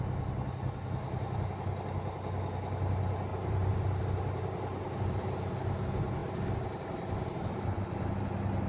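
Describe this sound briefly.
Semi truck's engine droning steadily, heard from inside the cab while driving.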